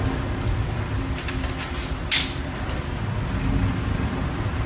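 Steady low rumble of a container ship under way, heard from the bridge, with a faint steady hum. A sharp click about two seconds in, with a few smaller clicks before it.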